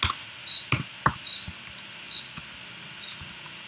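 A few scattered clicks of computer keys and a mouse while code is finished off and a block of text is selected. The clearest clicks come about three-quarters of half a second in, around a second in, and as a quick pair near the end.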